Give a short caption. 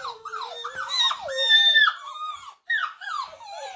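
English Springer Spaniel puppy crying in wavering, high whines and howls, bout after bout.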